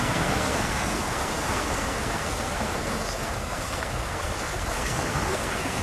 Soundscapes > Nature
Sea waves crashing rocks calm, distant seagull
rocks, sea, seashore, water, waves